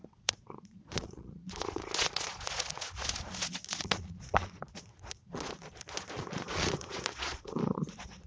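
Domestic cat purring close to the microphone, the purr swelling and fading in waves with its breathing, overlaid by frequent crackling clicks.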